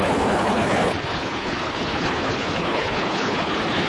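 Steady rush of a shallow river running over rocks, mixed with wind on the microphone; it drops a little in level and gets duller about a second in.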